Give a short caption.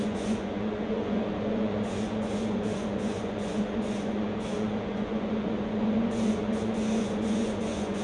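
HVLP paint spray gun hissing steadily as it sprays paint onto an engine, with a steady hum underneath. The highest part of the hiss drops out briefly a few times.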